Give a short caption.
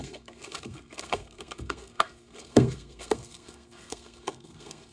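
A small cardboard box being handled and opened on a metal drill-press base: irregular taps, knocks and rustling of the box and its flaps.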